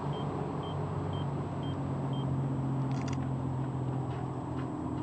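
A steady low engine hum, with a short high beep repeating about twice a second through the first half and a few sharp clicks a little past two and a half seconds in.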